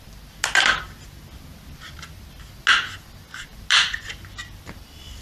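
Plastic back cover of a Samsung Galaxy J4 being prised off the phone, its clips snapping loose in three sharp clicks: one just under a second in, then two about a second apart, with lighter clicks and scratches between.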